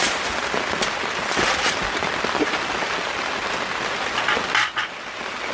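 Steady rain patter under a tarp cover, with scattered small ticks and one sharp knock a little before five seconds in.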